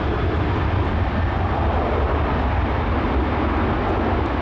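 Jet engine noise from a Boeing 747-8F's four GEnx engines, a loud steady rumble with a broad roar above it.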